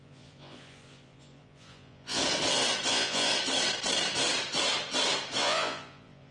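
A hand cutting tool worked back and forth, about a dozen quick rasping strokes over nearly four seconds, starting about two and a half seconds in.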